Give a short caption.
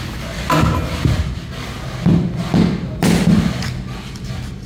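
Rubber mallet tapping a large floor tile to bed it in.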